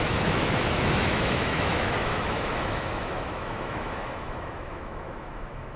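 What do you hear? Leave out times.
Shinkansen bullet train passing at high speed.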